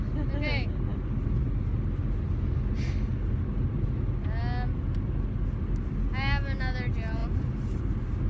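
Steady low road and engine rumble inside a moving car's cabin, with a high child's voice breaking in briefly a few times.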